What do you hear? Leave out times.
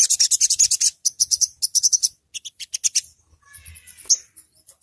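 Sunbird (sogon) calling.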